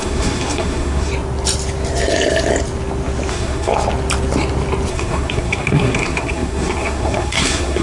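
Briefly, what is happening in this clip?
Close-miked chewing of a soboro bun, a sweet bread with a crumbly streusel topping: soft bites, small crunches and many short mouth clicks, over a faint steady hum.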